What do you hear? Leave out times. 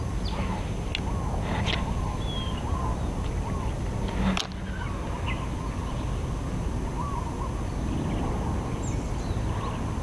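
Birds chirping briefly now and then over a steady low outdoor rumble, with three sharp clicks.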